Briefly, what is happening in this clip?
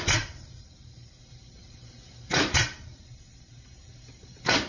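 Pneumatic 18-gauge narrow crown stapler driving 1-inch staples into pine boards.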